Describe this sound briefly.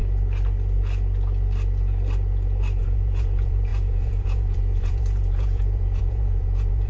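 Close-up eating sounds: chewing and crunching, with light clicks and crackles of chopsticks and plastic wrap.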